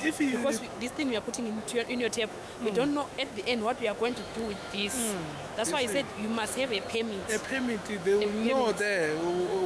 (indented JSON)
{
  "title": "Park Station, Johannesburg, South Africa - you must have a permit...!",
  "date": "2006-03-07 12:16:00",
  "description": "For these recordings, I asked people in the inner city of Johannesburg, Park Station and Alexandra Township to read sentences from Nelson Mandela’s biography ‘Long Walk to Freedom’ (the abridged edition!) but translated on the spot into their own mother-tongues.\nThese are just a few clippings from the original recordings for what became the radio piece LONG WALK abridged.\nand these clippings of previously unreleased footage from the original recordings made on a borrowed mini-disc-recorder in Park Station Johannesburg…\nLONG WALK abridged was first broadcast across the Radia-Network of independent stations in January and February 2007.",
  "latitude": "-26.20",
  "longitude": "28.04",
  "altitude": "1751",
  "timezone": "Africa/Johannesburg"
}